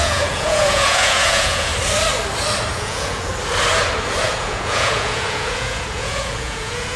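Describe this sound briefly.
Six-cell 5-inch FPV quadcopter with Emax 2306 motors and Gemfan Hurricane props flying: a motor-and-prop whine whose pitch keeps rising and falling with the throttle.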